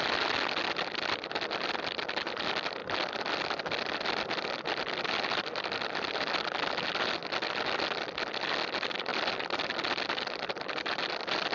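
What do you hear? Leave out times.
Steady rush of wind over an action camera's microphone while riding, an even roar with no engine note or voices.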